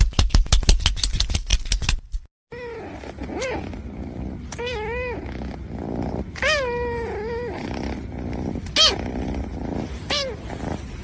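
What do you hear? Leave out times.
A loud burst.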